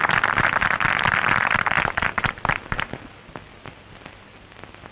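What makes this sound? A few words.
applause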